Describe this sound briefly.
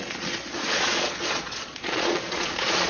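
Gift-wrapping paper being torn and crinkled as a present is unwrapped.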